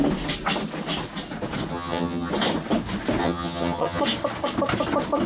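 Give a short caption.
A flock of racing pigeons pecking at grain, a scatter of sharp taps.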